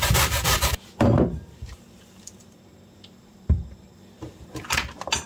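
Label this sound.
box grater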